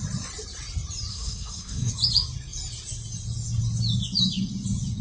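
Canaries chirping: a few faint, short, high chirps spaced a second or two apart, over a low rumble.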